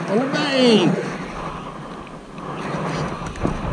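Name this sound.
microphone handling noise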